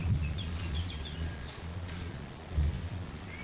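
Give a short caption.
Outdoor golf-course ambience: wind rumbling on the microphone in gusts, with a few short bird chirps.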